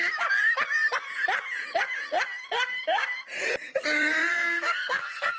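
A person laughing in a quick run of short bursts, about three a second.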